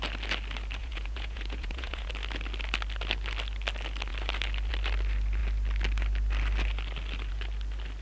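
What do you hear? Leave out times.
Steady low electrical hum.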